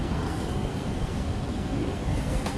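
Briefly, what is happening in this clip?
Railway station platform ambience: a steady background hum beside a stopped electric commuter train.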